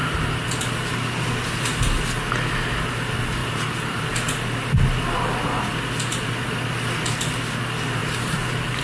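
A dull, low thump from a neighbour's flat a little past halfway, with a couple of fainter knocks before it, over a steady low room hum.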